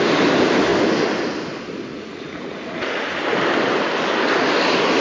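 Small surf waves breaking and washing up on a sandy beach, as a steady rush that eases off about two seconds in and swells again a second later.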